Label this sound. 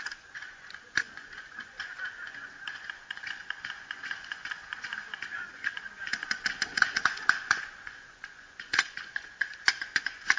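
paintball marker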